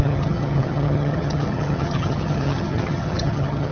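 An off-road car driving on a loose gravel track, heard from inside the cabin: a steady low rumble of engine and tyres, with scattered small ticks.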